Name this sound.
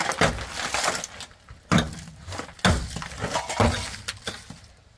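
impacts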